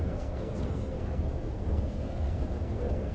Düsseldorf, airport, luggage transportation belt - düsseldorf, airport, luggage transportation belt
the sound of the luggage transportation belt. in tje distance waiting and talking travellers.
soundmap nrw - social ambiences and topographic field recordings